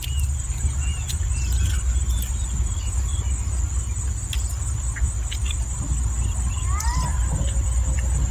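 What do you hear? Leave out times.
Wind rumbling on the microphone under a steady, high-pitched drone of insects, with a few short bird chirps and the small clicks and smacks of someone eating boiled chicken with his hands.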